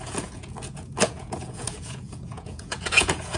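Cardboard gun box being opened by hand: scraping and rustling of card with scattered small clicks, a sharp snap about half a second in and a short flurry of knocks near the end.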